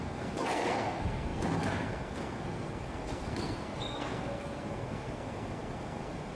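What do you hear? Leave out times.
Squash ball cracking off rackets and the court walls during a rally.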